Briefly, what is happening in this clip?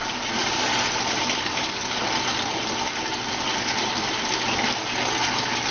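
Bath tap running into a bathtub: a steady, unbroken gush of water.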